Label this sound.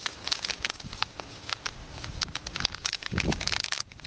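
plastic packet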